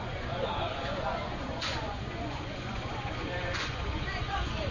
Walking through the traditional market, traffic sound